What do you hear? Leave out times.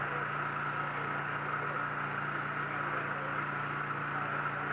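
An engine running steadily, a constant low hum with a steady higher whine over it and no change in speed.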